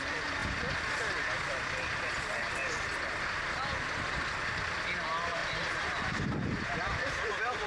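A parked fire engine running steadily, with people's voices talking under it; a low rumble swells briefly near the end.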